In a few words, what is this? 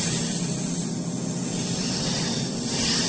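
hiss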